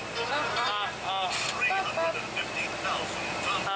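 Steady low drone of a bus running, heard from inside the cabin, under bursts of high-pitched voices.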